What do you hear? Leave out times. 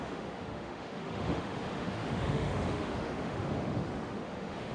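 Sea surf washing onto the shore, swelling and easing, with wind buffeting the microphone.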